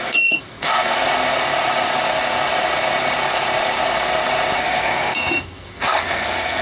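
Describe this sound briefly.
Sangmutan 1100 W DC spindle motor on a Sieg mini mill running steadily at the 400 setting.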